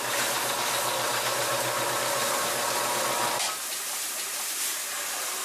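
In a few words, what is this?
boiling pot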